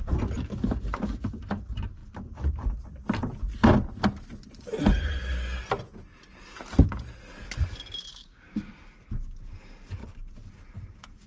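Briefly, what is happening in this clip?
Tools and hardware being handled during an installation: a long run of irregular clinks, clanks and knocks.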